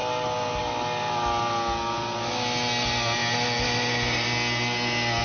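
Reciprocating body saw buzzing steadily as it cuts through the dash trim piece, its pitch shifting a little about two and a half seconds in as the load on the blade changes.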